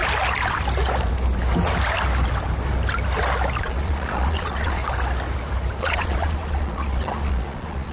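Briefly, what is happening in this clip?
Wind rumbling on the microphone, with water lapping at a lake's edge and scattered irregular knocks.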